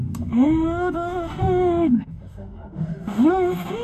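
A woman's voice through a small toy megaphone: two long wordless calls, each rising in pitch, holding, then falling. The first lasts about a second and a half, the second is shorter, near the end.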